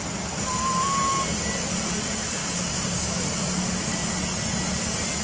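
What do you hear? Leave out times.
Steady low background rumble.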